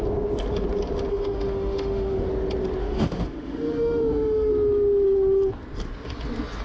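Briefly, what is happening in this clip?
Electric scooter's motor whine over the rumble of its wheels rolling on pavement, with scattered clicks.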